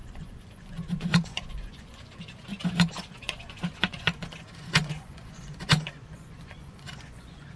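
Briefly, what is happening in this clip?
Hand-pushed wood chisel paring and chopping a hardwood dovetail joint: about eight crisp cracks and clicks, irregularly spaced, as the edge bites and chips split away, each with a dull knock through the block and bench.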